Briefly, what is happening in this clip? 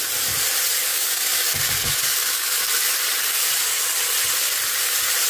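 Basmati rice, minced meat and mushrooms sizzling in a hot pot as a spoon stirs them, with a few knocks of the spoon against the pot. The rice is being fried before the broth goes in, so that it cooks up fluffy.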